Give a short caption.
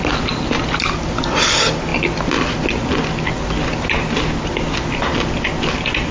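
Close-miked eating of spicy beef soup: chewing with many small wet clicks and smacks of the mouth.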